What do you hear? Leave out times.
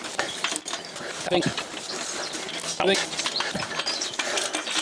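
Hand tools clinking and clicking against metal in the engine bay of a Rover 4.6 V8 as it is turned over by hand, a check for clunky noises after refitting the valve rockers.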